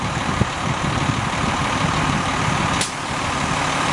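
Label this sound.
truck engine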